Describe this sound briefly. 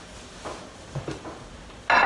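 Kitchen handling knocks.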